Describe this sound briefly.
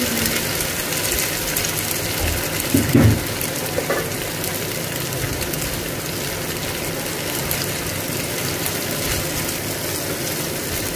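Ghewar batter frying in hot oil in a non-stick kadai: a steady sizzle of frothing oil as batter is poured into it in thin streams.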